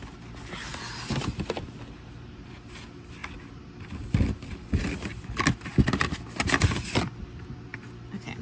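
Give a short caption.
Paper and card being handled: album cards, an envelope and a stiff photobook are shuffled, slid and set down, giving irregular rustles, crinkles and sharp little taps. A low steady hum runs underneath.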